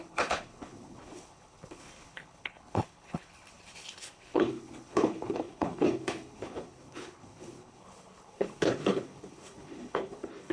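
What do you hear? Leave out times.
Wooden and plastic marble-run pieces being handled and stacked during assembly: scattered clicks and knocks as blocks are pressed together and set down on a hard table.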